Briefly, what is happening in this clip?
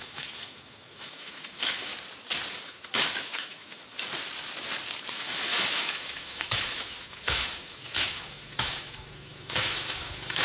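Insects keep up a steady high-pitched drone while a machete chops into brush and vines.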